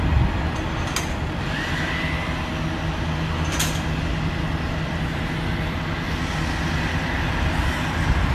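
Mobile hydraulic crane's diesel engine running steadily while it holds a large suspended satellite dish, with a faint high whine coming in about one and a half seconds in and two sharp clicks.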